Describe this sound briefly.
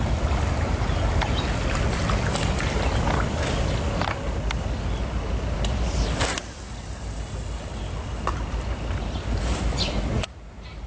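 Running water trickling steadily, with scattered clicks and knocks.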